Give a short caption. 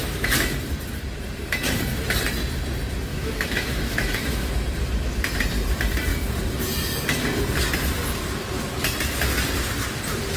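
Freight train of tank cars and boxcars rolling past close by: a steady low rumble of the wheels with frequent irregular clicks and clanks from the wheels on the rails.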